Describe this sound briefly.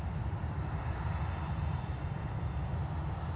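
Jet engines of a taxiing Ryanair Boeing 737 at taxi power.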